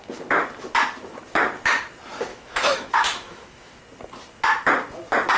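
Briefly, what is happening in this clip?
Table-tennis rally.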